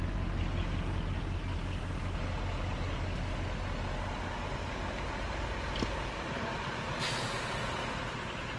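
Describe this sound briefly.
Heavy diesel trucks running as they drive slowly past.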